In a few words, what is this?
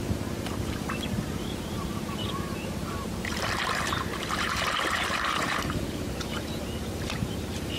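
water splashing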